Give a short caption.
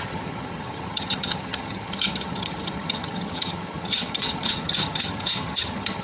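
Hands handling and fitting small aluminium bar pieces.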